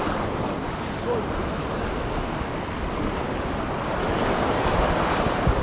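Small waves washing up on a sandy shore in a steady hiss of surf, with wind buffeting the microphone in a few low thumps near the end.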